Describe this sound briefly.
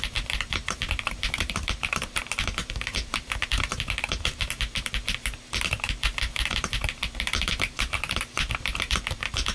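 Aula Wind F87 mechanical keyboard with Leobog Graywood V3 linear switches and Cherry-profile PBT keycaps, typed on quickly in a dense, steady stream of keystrokes.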